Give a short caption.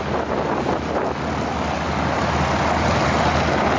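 Beechcraft T-34 Mentor's six-cylinder Continental piston engine running at taxi power as the plane rolls past.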